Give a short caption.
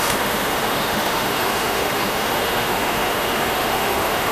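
Outdoor ambience.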